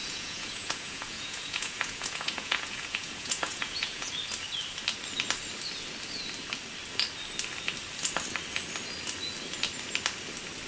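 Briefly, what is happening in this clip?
Wood fire crackling and sizzling faintly under skewered prawns grilling over it, with birds chirping in the background.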